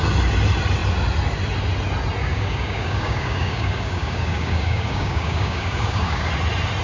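Florida East Coast Railway intermodal freight train's container cars rolling past on the rails: a steady, loud rumble of wheels on track.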